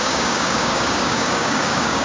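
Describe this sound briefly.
Automatic tunnel car wash running: steady hiss of water spray and large rotating cloth brushes scrubbing a car, over a steady machinery hum.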